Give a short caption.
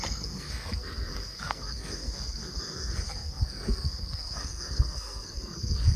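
Insects chirping steadily in a faint, high, pulsing chorus.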